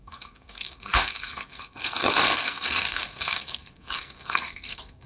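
Clear plastic shrink wrap crinkling as it is pulled off and handled around a DVD case, with a sharp click about a second in.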